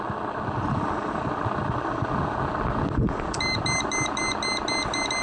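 Pen-type non-contact voltage detector beeping rapidly and evenly, about four beeps a second, starting a little past halfway: it is sensing 117-volt mains on the screwdriver in the outlet's hot slot. A light thump just before the beeping starts, over a steady background hiss.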